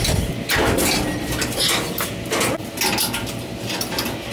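Intermittent metal clinks, knocks and scrapes of hand tools and parts on the front radius rods and axle of a Model T hot rod, as the rods are worked to take slack out of them.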